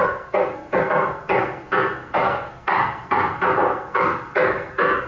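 Knuckles rapping on a wooden table, tapping out a simple repeating rhythm: about fourteen sharp knocks at two to three a second, each dying away quickly.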